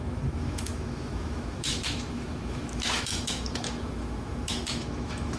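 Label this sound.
torque wrench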